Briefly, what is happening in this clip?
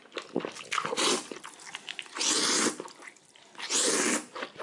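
Close-miked eating of spicy cold noodles.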